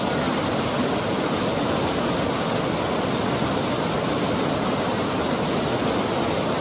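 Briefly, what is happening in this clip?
Waterfall in full flood: a loud, steady rush of water pouring over a wide rock ledge and across flooded ground below.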